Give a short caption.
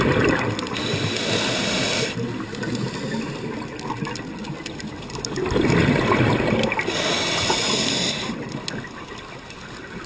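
Scuba diver's regulator breathing, heard underwater through the camera's waterproof housing.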